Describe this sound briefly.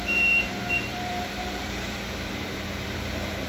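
STILL electric reach truck working in an aisle, with a steady electric motor hum throughout.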